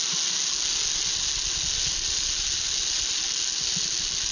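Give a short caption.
Wind rushing over a handheld action camera's microphone on a moving sky cycle high on its cable: a steady hiss.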